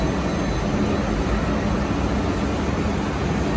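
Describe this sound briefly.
Steady industrial running noise with a low hum, from a gas-fired conveyor furnace's burners and combustion-air blowers in operation.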